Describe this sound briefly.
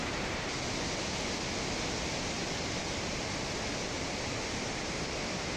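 Loud, steady rush of water released from a hydroelectric dam's spillway and outlet gates, churning in the basin below.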